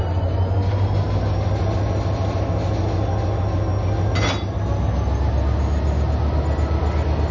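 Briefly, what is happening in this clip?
Diesel locomotive engine running with a steady low drone.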